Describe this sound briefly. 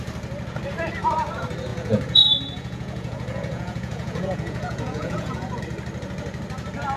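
Volleyball rally.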